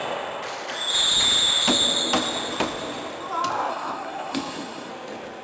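Floorball play echoing in a sports hall: a high, steady squeal for about a second, then several sharp clacks of sticks and ball on the hard floor, with players' voices.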